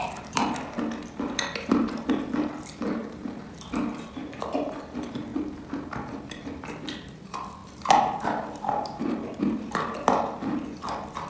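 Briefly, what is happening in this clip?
Close-up mouth sounds of a person biting and chewing a slab of wet chalk: irregular crunches and wet, sticky chewing.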